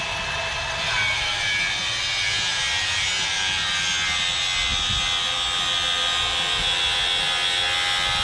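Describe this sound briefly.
Milwaukee angle grinder cutting into the pickup's front bumper.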